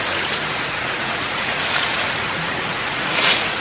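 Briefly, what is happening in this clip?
Steady hiss of running water, with scattered small clicks and a few brief rustles.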